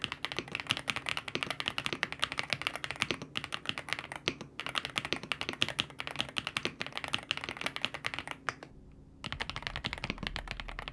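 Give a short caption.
Fast continuous typing on a tape-modded Ajazz AK820 Pro mechanical keyboard with stock Ajazz Flying Fish linear switches and PBT Cherry-profile keycaps.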